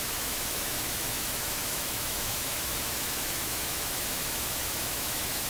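Steady hiss of recording background noise, with no other sound.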